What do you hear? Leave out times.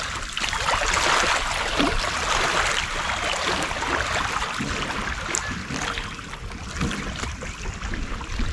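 Small waves lapping on a rocky lakeshore: a steady wash of water.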